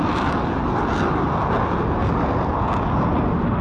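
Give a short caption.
Jet engine noise from CASA C-101 Aviojet jet trainers of an aerobatic display team flying past.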